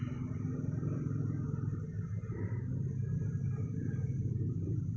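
Steady low background rumble picked up by the phone's microphone, with no distinct events.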